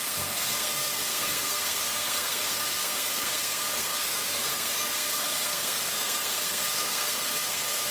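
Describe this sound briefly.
Circular sock-knitting machines running: a steady, high-pitched whir with a constant whine.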